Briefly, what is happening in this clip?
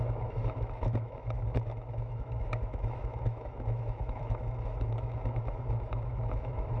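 Bicycle rolling fast along a concrete sidewalk, heard through a handlebar-mounted GoPro: a steady low rumble of tyre and frame vibration with many small irregular knocks and rattles.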